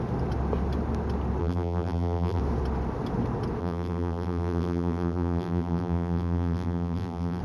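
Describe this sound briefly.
Steady engine and road noise inside a moving car's cabin, with a light, regular ticking running through it.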